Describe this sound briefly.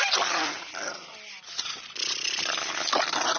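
American Bully dog growling and snarling in uneven bursts, mixed with people's voices.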